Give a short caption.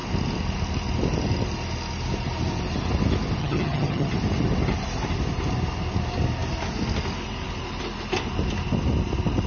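JCB JS140 tracked excavator's diesel engine running as the machine digs.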